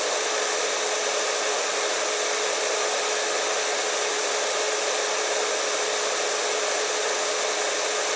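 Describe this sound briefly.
Steady white noise of the kind played to calm a crying baby.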